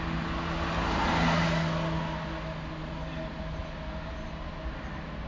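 Car driving on a city road: steady engine hum under tyre and road noise, which swells about one and a half seconds in and then eases.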